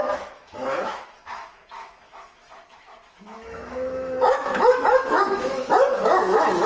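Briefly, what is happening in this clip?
Kangal dogs barking at each other across a kennel partition in a dominance contest.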